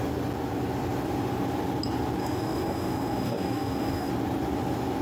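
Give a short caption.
A steady machine hum, like a household appliance or fan running, with a few short, light clicks as kiwi slices are set into a ceramic bowl.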